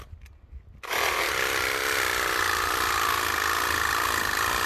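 Cordless power saw cutting through woody roselle hibiscus stalks at ground level. It stops just after the start, then starts again about a second in and runs steadily with a high whine.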